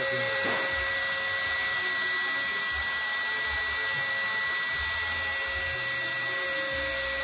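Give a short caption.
CNC router's trim-router spindle running at high speed, about 30,000 rpm, as it carves a 3D relief into a small block of wood: a steady high whine over a rough cutting noise.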